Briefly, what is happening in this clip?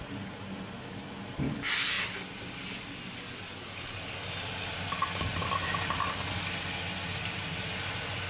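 Frying in hot oil, a steady sizzle over a low hum.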